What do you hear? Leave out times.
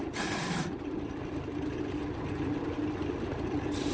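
A turning tool cutting a spinning wooden blank on a BURT wood lathe: a continuous scraping, rubbing cut as shavings tear off. The tone of the cut shifts a few times as the tool moves across the piece, and there are a few brief breaks.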